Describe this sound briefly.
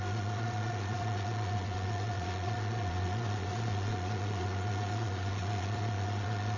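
Steady drone of a Cat 740 water truck's engine and water pump running while its cannon sprays.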